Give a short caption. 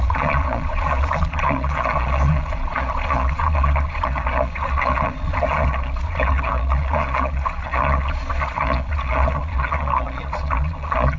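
Choppy water splashing and gurgling against the hull of a small Northeaster Dory sailboat under way, with a steady low rumble underneath.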